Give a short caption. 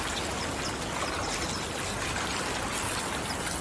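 Water running and lapping gently along a stony shore, a steady wash of noise.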